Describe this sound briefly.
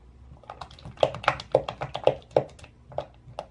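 Silicone spatula mixing cream cheese and granulated sugar in a glass bowl: quick strokes scraping and tapping against the glass, in two bursts of brisk mixing.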